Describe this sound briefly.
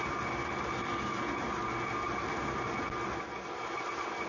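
KitchenAid stand mixer running at low speed.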